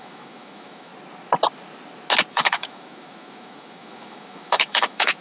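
Computer keyboard keystrokes, clicks in three short bursts about one and a half, two and a half and four and a half seconds in, as a six-digit number code is typed.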